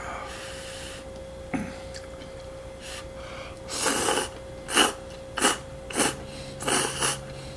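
A man slurping instant cup noodles with chopsticks: about six quick, loud slurps from about three and a half seconds in, the first one longer.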